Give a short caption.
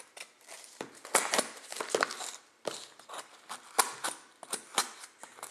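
A cardboard shipping box being cut and torn open with a knife: irregular sharp scrapes, snaps and rips of tape and cardboard.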